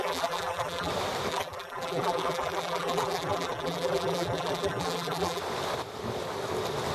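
Heavy thunderstorm downpour: a steady rushing hiss of rain, briefly dipping about one and a half seconds in and again near the end.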